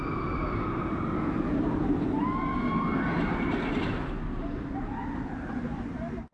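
Kraken, a B&M floorless roller coaster, with its train rushing through the track and making a loud, steady roar. Riders are screaming over it, the screams rising in pitch twice. The sound cuts off suddenly near the end.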